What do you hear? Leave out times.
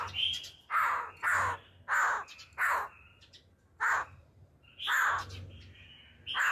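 Caged black-throated laughingthrush singing.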